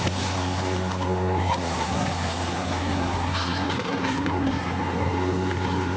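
John Deere compact track loader's diesel engine running with a steady low drone as the machine pushes and spreads a load of gravel road base with its bucket.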